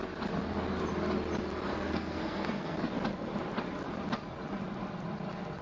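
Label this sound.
model train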